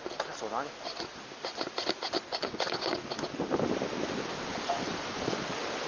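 A short spoken word, then a run of knocks and clicks, the loudest a sharp knock about halfway through, followed by steady rustling noise.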